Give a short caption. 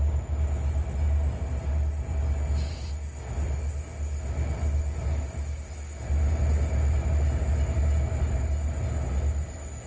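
Freight train's diesel locomotives passing slowly, their engines giving a loud, steady, deep rumble. A thin high wheel squeal runs over it, and there are a few sharp clicks of wheels over rail joints.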